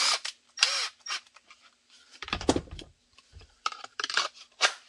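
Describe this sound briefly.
Glock 48 pistol with a TLR-6 light being pushed into and drawn from a Kydex holster to check its retention: a run of short hard plastic clicks and scrapes.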